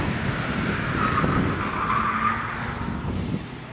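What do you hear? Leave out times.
Ford Focus hatchback driven hard through a corner.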